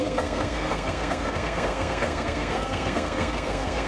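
Cumbia played very loud over a sonido's sound system, distorted and smeared on the recording, with a steady beat of low thumps about three to four a second.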